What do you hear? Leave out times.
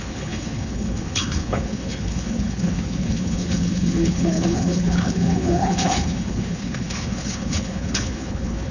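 Picadas sizzling on a hot flat-top griddle, with a few sharp clacks of a metal spatula scraping and lifting them, over a steady low hum.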